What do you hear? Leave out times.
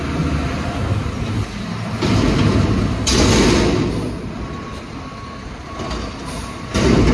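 Mack MRU TerraPro front-loader garbage truck.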